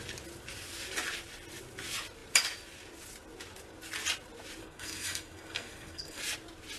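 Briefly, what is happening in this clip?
Hand mixing a crumbly milk-powder and powdered-sugar dough in a steel plate.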